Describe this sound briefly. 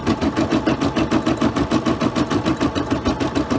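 Home embroidery machine stitching out a design, the needle running in a rapid, even rhythm.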